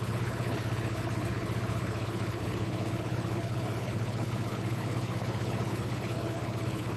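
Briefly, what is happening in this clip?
Ursus C-330's two-cylinder diesel engine running steadily, heard from inside its rattly cab while pulling a manure spreader.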